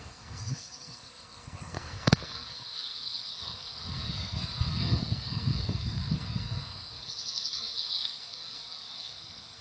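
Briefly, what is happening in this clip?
Bees buzzing in flight close to the microphone, the buzz swelling and fading as they come and go around the water bowl.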